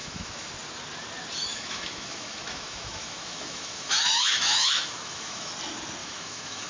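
Australian magpie giving two short, harsh calls back to back about halfway through, each sweeping upward in pitch.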